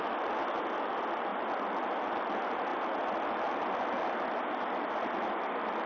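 Steady rolling roar of a large crowd of skateboards' wheels on the asphalt street below, an even noise that neither rises nor falls.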